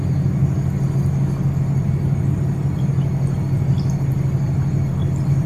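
Egg biscuit pitha frying in a pan of hot oil: a steady low rumble under faint sizzling, with a few small pops from the oil.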